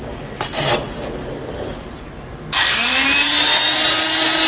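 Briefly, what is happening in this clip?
Handheld angle grinder with a cut-off disc. First a few light metallic clicks and knocks as the disc is fitted.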